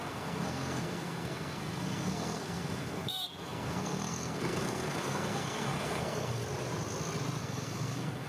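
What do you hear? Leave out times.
Street traffic noise with car horns tooting, over the bubbling of oil around jalebis frying in a large iron kadai.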